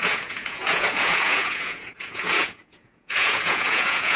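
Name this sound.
plastic bag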